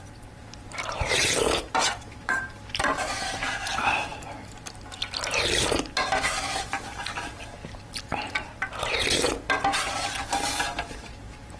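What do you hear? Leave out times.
Close-miked slurping of spicy ramyeon broth from a spoon.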